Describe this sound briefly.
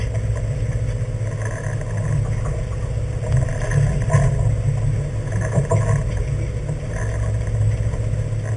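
Fishing boat's engine running steadily: a low drone with a steady hum above it.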